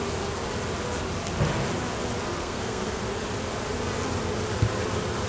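Honey bees flying around a hive, a steady wavering buzz, with a soft knock about one and a half seconds in.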